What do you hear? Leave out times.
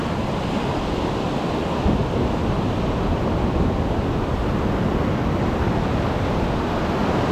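Shallow ocean surf washing and breaking steadily around the feet, with wind buffeting the microphone.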